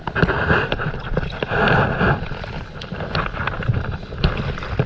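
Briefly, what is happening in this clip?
Sea water splashing and lapping against paddleboards, with irregular knocks and splashes from gear and paddle handling on the boards, louder in stretches.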